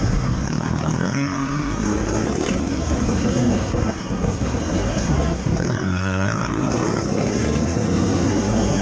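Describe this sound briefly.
Yamaha off-road dirt bike engine revving up and down under hard riding, heard from a helmet camera.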